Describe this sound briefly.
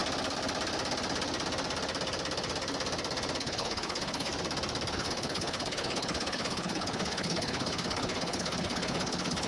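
Small engine of a homemade mini tractor running steadily with a rapid knocking beat as it drives along.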